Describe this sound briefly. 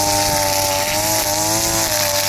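Small two-stroke petrol brushcutter engine running, its speed rising and falling over and over as the throttle is worked.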